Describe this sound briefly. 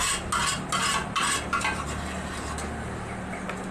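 Spoon scraping and clinking against a bowl as gravy is emptied into a pot.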